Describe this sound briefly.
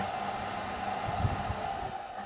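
Kenwood Chef stand mixer's electric motor running on the bench with its worm-gear spindle bare and no gearbox fitted.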